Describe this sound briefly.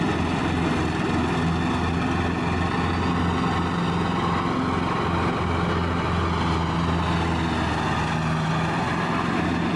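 Engine of a Craftsman riding lawn mower running steadily as it drives across the lawn, its pitch wavering slightly.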